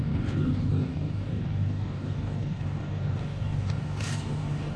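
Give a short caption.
Fendt tractor engine running steadily under load, heard from inside the cab, with a low rumble and a few sharp clicks.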